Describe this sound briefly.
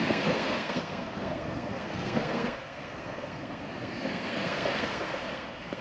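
Small sea waves breaking in the shallows and washing up a sandy beach.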